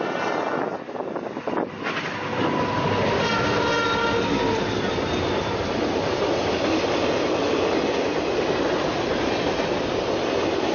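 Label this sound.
freight train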